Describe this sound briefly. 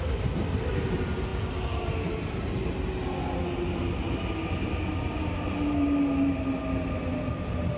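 Nankai 3000-series electric train pulling out, its traction motor whine rising in pitch as it accelerates over the rumble of wheels on rail.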